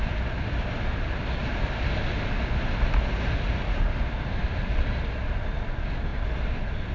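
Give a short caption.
Wind rushing over the microphone of a camera on a moving road bicycle, with the tyres humming on asphalt.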